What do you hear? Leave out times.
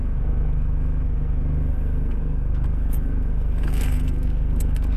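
A steady low hum, with a few faint scrapes and taps as a cardboard phone box is handled and its lid slid off.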